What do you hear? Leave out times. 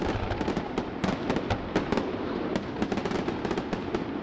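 Aerial firework shells bursting in quick succession: a dense, unbroken run of bangs and crackling.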